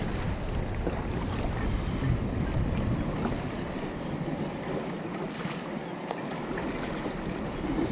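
Wind rumbling on the microphone over lapping sea water as a kayak is paddled, with light paddle splashes; a brief louder splash comes about five and a half seconds in.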